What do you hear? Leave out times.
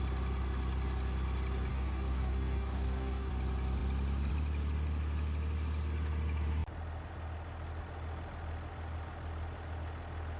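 A farm tractor's diesel engine runs steadily while driving with wagons.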